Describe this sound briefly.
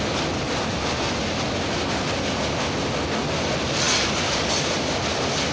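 Passenger train running at speed across a steel girder bridge: a loud, steady rumble and rattle of wheels on rails, heard from the carriage's open side.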